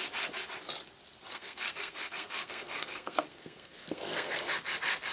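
Kitchen knife sawing back and forth through diced pork fatback on a plastic cutting board, slicing the small cubes off the rind: quick, even strokes about four or five a second, with short breaks about a second in and again near four seconds in.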